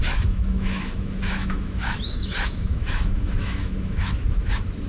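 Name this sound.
bird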